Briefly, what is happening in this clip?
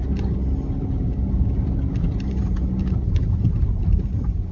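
Steady low rumble of a car's engine and tyres while driving, heard from inside the car, with a few faint clicks now and then.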